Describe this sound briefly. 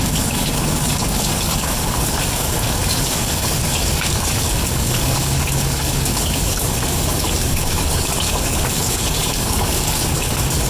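Steady rain falling, an even hiss with scattered drips ticking close by.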